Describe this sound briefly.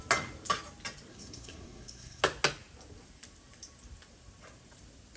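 Metal spatula scraping and tapping in a steel wok on a portable gas burner, in quick irregular clicks.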